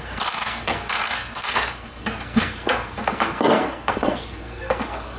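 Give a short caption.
Socket ratchet clicking in short rasping runs as a Torx screw is backed out, with scattered single tool clicks and taps in between.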